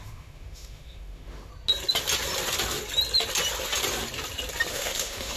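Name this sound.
hand pump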